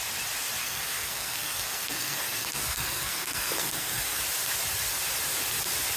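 Steady, even hiss of outdoor night ambience during a thunderstorm, with a few faint clicks.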